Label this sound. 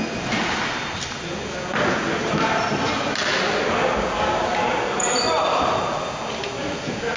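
players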